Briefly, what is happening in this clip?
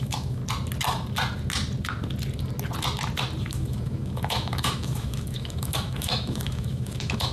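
Glossy slime being stretched, folded and kneaded by hand, making wet, sticky clicks and small pops.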